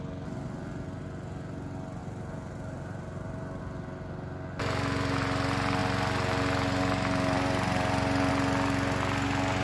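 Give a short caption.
Small-engine balloon inflator fan running steadily and blowing air into a hot air balloon envelope during cold inflation.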